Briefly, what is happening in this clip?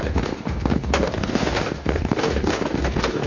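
Rifle fire from several shooters on a firing line with AR-pattern service rifles.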